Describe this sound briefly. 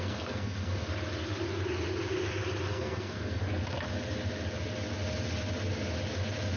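Chinese cabbage and glass noodles sizzling in a wok, stirred with a wooden spatula, with a few sharp knocks against the pan. Under it runs the steady hum of a kitchen range hood fan.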